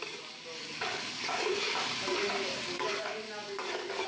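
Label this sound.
frying food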